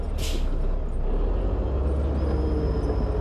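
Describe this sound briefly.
Diesel engine of a Mack Granite snowplow truck running steadily under load while plowing, heard from outside the cab with a heavy rumble of wind on the microphone.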